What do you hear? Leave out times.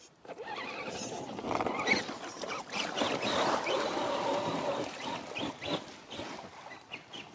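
Radio-controlled off-road truck driving through mud close by.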